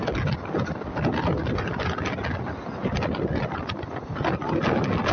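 Express passenger train running, heard from aboard: a steady rumble of wheels on rails with frequent irregular clicks and rattles.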